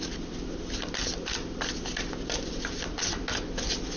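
A tarot deck being shuffled by hand: a run of quick, irregular card slaps and riffles, starting about a second in.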